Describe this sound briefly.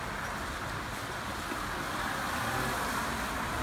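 Steady city street traffic noise: a low rumble of cars and buses on the road with an even hiss over it.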